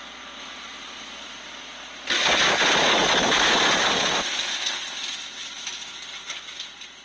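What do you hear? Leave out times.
Disc-type branch chipper running, with a steady machine noise broken by loud bursts of chipping and rattling as wood is chewed up and chips are blown out the chute.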